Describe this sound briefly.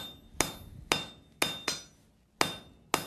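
Hand hammer striking a white-hot folded steel billet on an anvil, setting an accordion forge weld.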